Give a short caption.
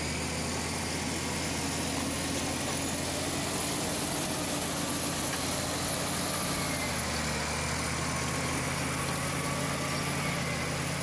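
Caterpillar D7 bulldozer's diesel engine running under load while it pushes earth and rock, a steady heavy drone with a thin high whine above it. Its pitch sags briefly a few times as it works.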